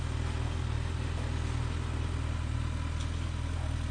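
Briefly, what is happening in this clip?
An engine idling steadily with an even low hum, with a few faint clicks over it.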